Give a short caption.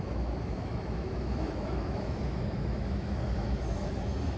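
MTR M-train electric multiple unit running past a station platform without stopping: a loud, steady rumble of the wheels on the rails.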